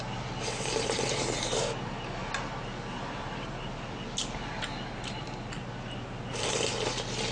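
A person slurping soup broth from a spoon held at the bowl's rim: two longer slurps, about half a second in and about six and a half seconds in, with a few light clicks of the spoon against the bowl between them. A steady low hum runs underneath.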